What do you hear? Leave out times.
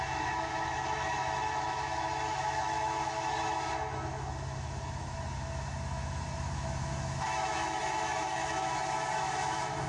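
Canadian National diesel locomotive's air horn sounding three long blasts as the train approaches.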